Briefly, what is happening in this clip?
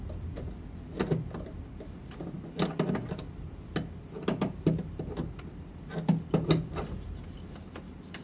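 Hand tools clicking and knocking against the metal fittings of a transfer-case shifter bracket under a Jeep, in irregular strikes, while nuts are worked on. A low rumble comes and goes in two long stretches.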